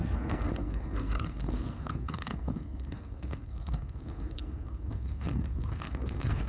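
Great Pyrenees puppy gnawing on a bare twig: faint, scattered crunches and small cracks of wood between its teeth.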